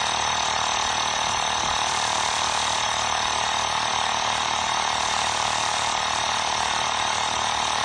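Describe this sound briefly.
12-volt DC portable air compressor (tyre inflator) running steadily with a fast, even rattle, pumping air into a car tyre through its hose.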